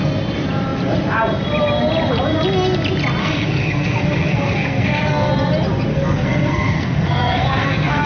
Trương Định, Châu Phú B, Châu Đốc, An Giang, Vietnam - Châu Đốc, Vietnam 01/2020
Châu Đốc soundscapes - chanting, swift farm, street sound, neighbors talking, laughing ** I was told that the old lady next door died, and these chants are part of ritual (catholic) after 100 days of mourning .... this is my personal favorite sound recording up to date, I was waiting for a moment on my recent trip to Vietnam, though it will be more nature like, but this one exceeded my expectations, please enjoy ...